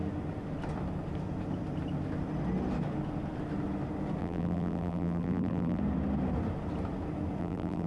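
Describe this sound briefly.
Scania L94UB city bus's diesel engine and ZF automatic transmission running steadily, heard from inside the cabin. The engine's pitch rises and falls a little as the bus pulls along at low speed.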